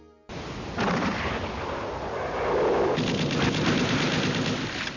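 Heavy gunfire and shell bursts: a dense, continuous rumble that starts abruptly about half a second in, with a rapid crackle of gunfire joining about three seconds in.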